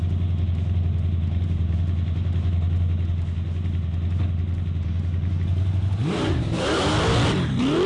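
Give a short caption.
V8 drag car on the strip: a steady low engine drone.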